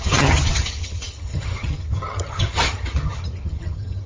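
A loud bump about half a second in, then scattered soft sounds from a Rottweiler that fade away toward the end.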